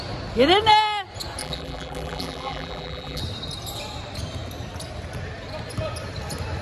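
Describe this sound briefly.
Basketball game on a hardwood gym floor: the ball bouncing amid general voices and chatter in a large hall.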